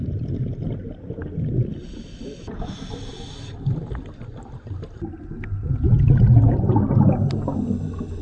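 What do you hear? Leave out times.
Scuba breathing through a regulator underwater.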